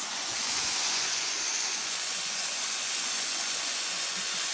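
Steady rushing and hissing of the trimaran's wake water churning past the stern as it sails.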